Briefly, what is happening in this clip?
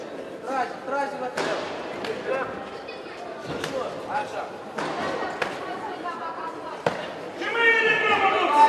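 Voices calling out in a large hall, with sharp slaps and thuds now and then from gloved punches and kicks landing.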